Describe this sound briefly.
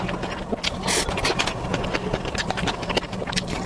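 Close-miked chewing and eating sounds, with many short clicks and scrapes from wooden chopsticks against a glass bowl, over a steady low hum.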